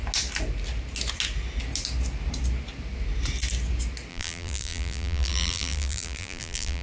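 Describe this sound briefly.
Origami paper being folded and creased by hand: faint, irregular small clicks and crinkles of the paper.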